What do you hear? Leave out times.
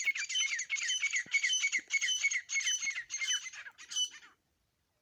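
Grey francolin calling.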